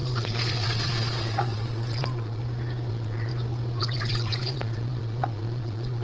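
Water poured from a glass into a plastic measuring cup and tipped into a frying pan, with faint drips and small splashes, a short cluster of them about four seconds in, over a steady low hum.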